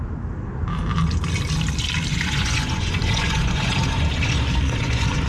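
Liquid degreaser pouring from a one-gallon plastic jug into a plastic hand pump sprayer bottle, filling it. The pouring starts about a second in and runs steadily.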